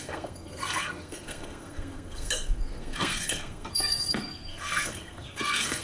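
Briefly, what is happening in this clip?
Milk squirting into a steel pot as a cow is milked by hand.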